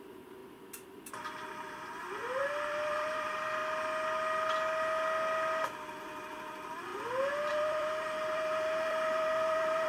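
The SP-668 antenna filter's stepper motor and gear train whine as they turn the variable capacitors to retune the filter. There are two runs: each starts as a steady tone, slides up in pitch and holds, with a break about five and a half seconds in, and the sound stops just before the end.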